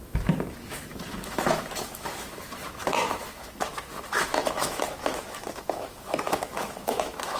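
Stiff cardboard packaging being handled: scattered taps, scrapes and light rustles of paperboard, with a dull knock near the start.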